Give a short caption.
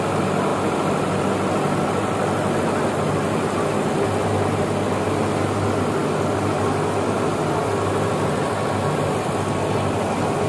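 Nilgiri Mountain Railway rack-and-pinion steam locomotive standing with steam up, giving a steady rushing hiss over a low hum, without exhaust beats.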